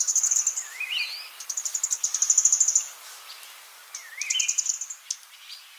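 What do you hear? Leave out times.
Fire-breasted flowerpecker singing.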